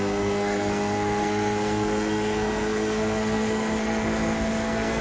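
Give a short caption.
Ford Pinto vintage race car's four-cylinder engine heard from inside the cockpit under racing load, holding steady high revs.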